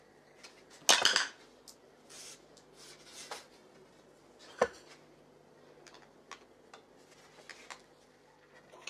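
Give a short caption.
Metal tools and pieces clinking and clattering on a ceramic tile floor as they are handled and set down, in irregular short bursts with quiet gaps between them. Among them is a steel bar clamped in locking pliers.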